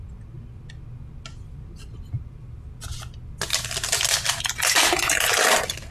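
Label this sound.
card pack wrapper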